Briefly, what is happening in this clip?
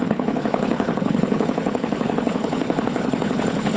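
Army CH-47 Chinook tandem-rotor helicopter flying in to hover.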